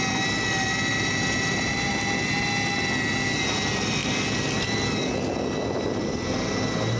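Steady mechanical drone of a fishing boat's engine, with a steady high whine over it and a short rising tone near the end.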